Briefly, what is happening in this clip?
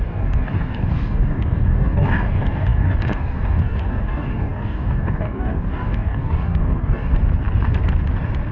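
2016 Trek EX9 29 mountain bike ridden along a dirt trail: a steady low rumble of wind buffeting the microphone and tyres rolling, with frequent small clicks and rattles from the bike.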